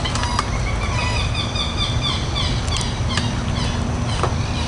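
Wetland birds calling, with a run of quick, repeated falling chirps from about one to three seconds in and a few sharp single notes later, over a steady low background rumble.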